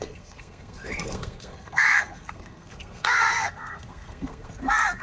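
A flock of house crows cawing: three loud, harsh caws about one and a half, three and four and a half seconds in, the last a quick pair, with softer calls in between.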